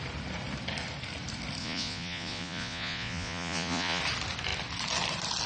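Downpour of rain falling, a steady hiss made of many small ticks, with a brief louder burst of noise about four seconds in.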